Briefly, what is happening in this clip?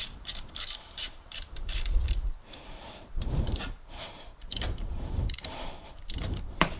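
Socket ratchet clicking as it is cranked to run down a rocker shaft bolt.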